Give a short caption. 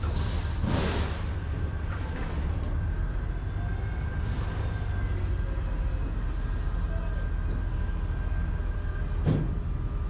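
Steady low rumble of a vehicle running.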